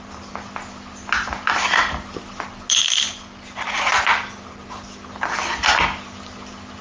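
Nina Ottosson wooden Dog Casino puzzle being handled: its small wooden drawers slide and clack against the box in four short bursts of knocks and scrapes.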